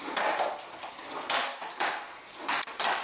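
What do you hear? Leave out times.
Skateboard on a concrete garage floor.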